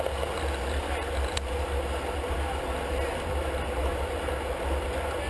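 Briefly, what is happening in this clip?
Steady wind rumble on a handlebar-mounted camera's microphone as a road bike rides at racing speed in a pack, with tyre and road noise beneath.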